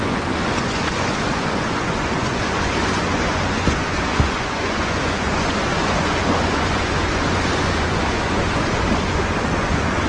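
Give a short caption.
Rushing whitewater of a river rapid heard from an open canoe running it, a steady hiss over a low rumble.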